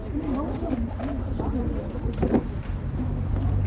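Indistinct voices of people talking in the background, with a single sharp knock about two and a half seconds in.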